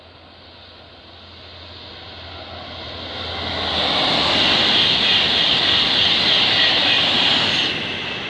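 TGV high-speed train approaching and passing at speed: a rushing noise that builds for about four seconds, stays loudest while the train goes by, then drops off sharply and fades as it recedes.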